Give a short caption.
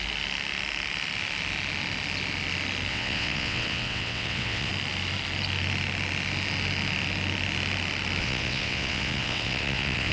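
Corded electric hair clippers buzzing steadily as they shave a man's head.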